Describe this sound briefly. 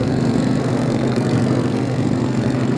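Motorcycle engine running at a steady highway cruise, holding a constant low drone, with wind noise on the microphone from the speed.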